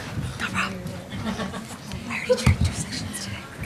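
Indistinct voices murmuring in a large hall, over a steady low hum that fades out about three seconds in. A few short knocks and bumps come through, the loudest about two and a half seconds in.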